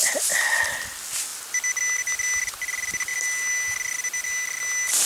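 Metal detector giving a steady high beep for about three and a half seconds over the target in the dig hole, after rustling in the grass and a short beep about half a second in. It ends with a sharp rustle or knock.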